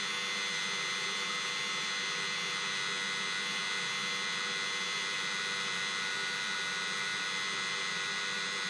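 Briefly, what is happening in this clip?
The diesel-fired auxiliary block heater of a 2016 Mercedes Sprinter, running steadily with a jet-like whine from its fan. It keeps running after being switched off, a cool-down run before it stops.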